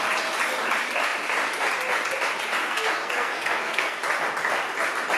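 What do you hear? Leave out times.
An audience applauding: many hands clapping steadily and densely.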